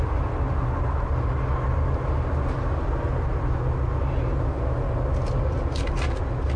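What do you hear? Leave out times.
Smash burgers cooking on a flat-top griddle: a steady hiss over a low rumble.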